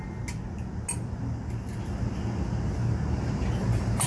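Metal tools and parts clinking on a moped engine as it is taken apart: one sharp click about a second in and a short burst of clinks near the end, over a low steady hum.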